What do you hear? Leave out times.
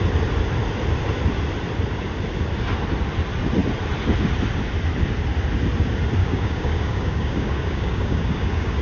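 Heavy, rough sea surf breaking and washing, stirred up ahead of Typhoon Hinnamnor.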